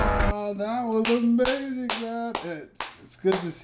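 A low voice holds and slides between a few notes, with sharp snap-like clicks about twice a second, opened by a short burst of noise.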